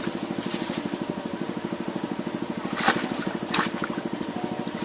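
A small engine running steadily with an even putter of about nine beats a second. Two short sharp knocks or splashes cut in about three seconds in and again a moment later.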